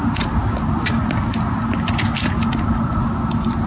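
Outdoor street ambience: a steady low rumble of traffic with scattered light clicks.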